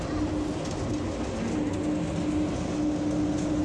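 Inside an airport people-mover train car as it runs: a steady rumble and hiss of the moving car, with a low steady hum that drops out and comes back.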